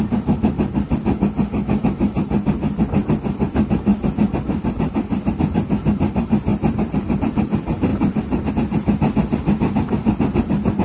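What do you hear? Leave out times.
Stanier Black 5 steam locomotive 44806, a two-cylinder 4-6-0, working a train.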